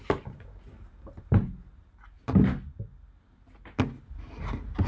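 A few knocks and thumps with some rustling, made by a person moving about close to a laptop microphone and sitting down in front of it. The loudest thump comes about two and a half seconds in.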